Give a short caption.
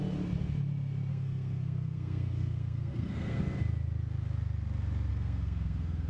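CFMoto 400NK motorcycle's parallel-twin engine accelerating through the gears.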